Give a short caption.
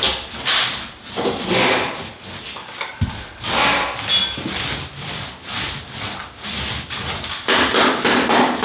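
A small 4-inch roller rolled back and forth over drywall and old plaster, applying bonding adhesive: a series of rasping strokes.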